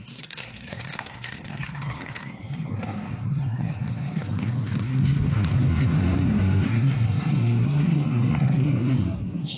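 A motor vehicle engine running nearby, growing louder over several seconds and dropping away sharply near the end, with indistinct voices.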